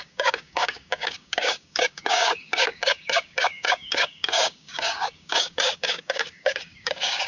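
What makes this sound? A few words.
food mixing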